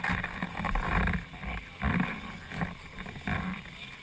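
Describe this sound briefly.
Wind buffeting the camera microphone in irregular low gusts.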